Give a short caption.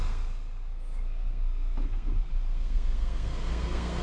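Wind buffeting the microphone, an uneven low rumble over a steady outdoor hiss.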